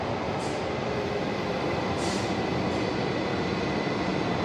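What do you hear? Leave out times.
E2 series Shinkansen train pulling into an underground station platform. The cars run past with a steady rushing rumble that grows slightly louder, over a faint steady high tone.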